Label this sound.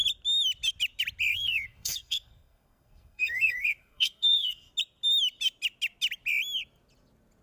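magpie-robin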